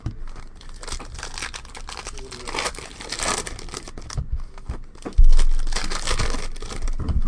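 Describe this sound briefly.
Foil wrapper of a trading-card pack crinkling and tearing as it is opened, with the cards shuffled in the hands.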